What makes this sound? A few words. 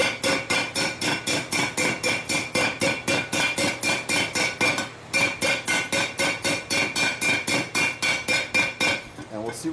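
hammer on bell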